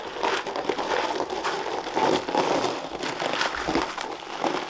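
A large CST mud tyre on its wheel being rolled by hand over loose gravel: a steady crunching and crackling of stones under the tread, with small knocks as it is stood upright.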